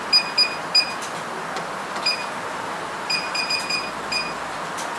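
Key-press beeps from a wireless alarm control panel's keypad as a PIN is entered and menu keys are pressed: about a dozen short, high, identical beeps in an uneven run, some in quick succession, each one confirming a key press.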